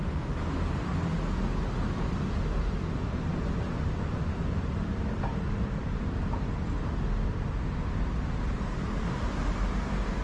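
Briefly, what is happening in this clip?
Steady road traffic noise: a continuous low rumble of vehicles with no distinct single events.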